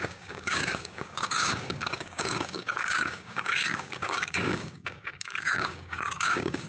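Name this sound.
freezer frost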